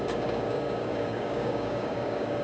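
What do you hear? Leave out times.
Steady machine hum with several constant tones, holding level throughout, with a few faint light ticks.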